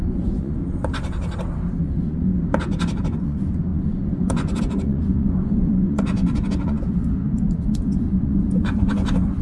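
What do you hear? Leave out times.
A casino-style chip scraping the coating off a scratch-off lottery ticket: a continuous rasping scrape.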